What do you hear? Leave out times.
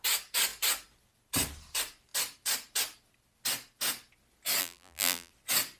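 Aerosol can of speckle-finish spray paint: the can is shaken in runs.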